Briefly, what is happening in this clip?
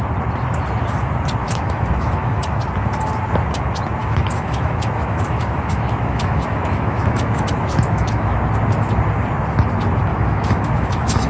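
Irregular light taps of a soccer ball being dribbled and touched on a hard court surface, mixed with shoe footsteps, over a steady low background rumble.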